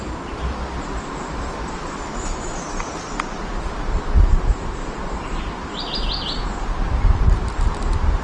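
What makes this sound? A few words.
bird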